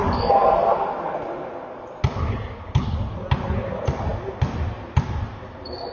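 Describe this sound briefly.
Basketball bouncing on a sports-hall floor: one bounce.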